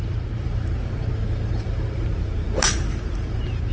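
Golf club striking a golf ball on a full swing: one sharp click almost three seconds in.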